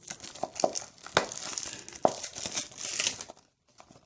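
Cardboard blind-bag book being opened by hand: packaging crinkling and rustling with several sharp crackles, stopping about a second before the end.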